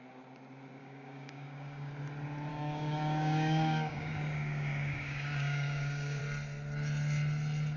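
Mazda Miata race car's four-cylinder engine pulling hard as the car approaches and passes, growing louder, then dropping off abruptly about four seconds in, pulling again, and dropping off abruptly once more near the end.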